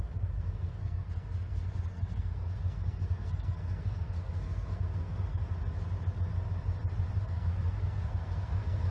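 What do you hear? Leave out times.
Diesel locomotives of a Pan Am Railways freight train approaching: a deep, steady engine rumble that grows louder as the train comes closer.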